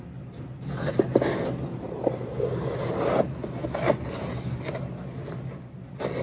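Cardboard hairbrush box being closed and handled, with cardboard sliding and rubbing against cardboard and a few light taps. The rubbing comes in two spells, the second starting near the end.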